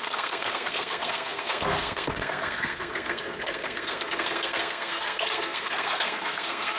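Steady hiss of heavy rain, dotted with fine clicks and with two knocks a little after one and a half seconds in.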